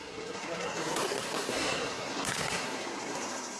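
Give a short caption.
Single-ignition firework barrage cake firing volley after volley.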